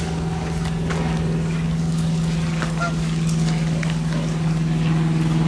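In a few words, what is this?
motor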